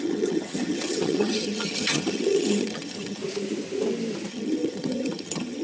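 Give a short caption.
Many racing pigeons cooing together in a steady, overlapping low burble, with a few bursts of wing flapping.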